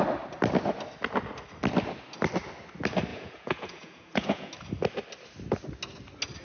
Soundscapes > Urban
Teufelsberg footsteps
walking around one of the Teufelsberg domes. Great space for reverberation